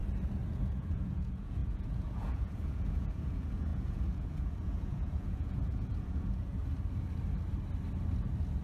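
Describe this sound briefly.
Steady low rumble of a car driving on a paved road, engine and tyre noise heard from inside the cabin.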